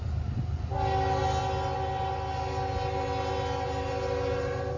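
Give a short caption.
Freight diesel locomotive horn sounding a chord in long blasts.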